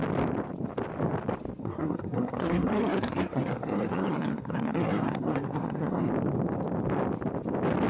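Wind buffeting the camera's microphone: a loud, uneven noise that swells and fades without any clear pitch.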